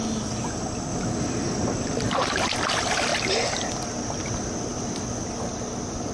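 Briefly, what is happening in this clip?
Pool water splashing as a child swims with his face in the water.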